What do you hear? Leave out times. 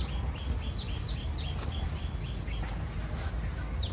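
Chickens.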